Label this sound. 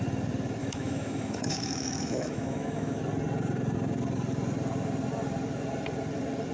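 vehicle engine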